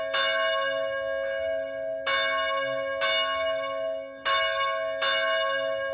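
Church bell tolling, struck about once a second, each stroke's ringing carrying on into the next.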